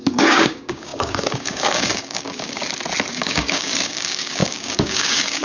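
Plastic wrapping crinkling and crackling as a trading-card box is unwrapped and opened, with a louder burst about half a second in.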